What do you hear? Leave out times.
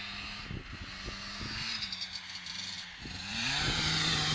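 Two-stroke Husqvarna 250 motocross bike being ridden.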